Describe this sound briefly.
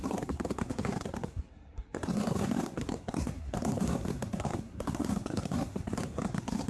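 Daytime aerial fireworks shells bursting overhead.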